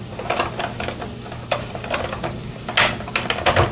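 Scattered light clicks and knocks of a plastic hand-crank spiralizer being handled and worked on a sweet potato, with one sharper click about two and a half seconds in.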